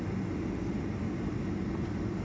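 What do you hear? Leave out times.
Steady cabin noise inside a jet airliner on its approach to land: the engines and rushing air make an even, loud noise, heaviest in the low range.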